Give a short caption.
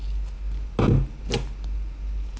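The small scissors of a folding multitool snipping pieces from a vinyl sticker sheet, with the sheet handled between cuts. There are faint clicks early on.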